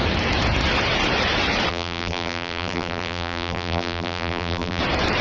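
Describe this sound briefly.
Wind buffeting the microphone: a steady, even rushing noise with a heavy low rumble.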